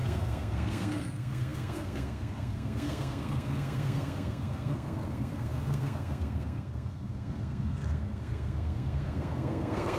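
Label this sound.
race car engine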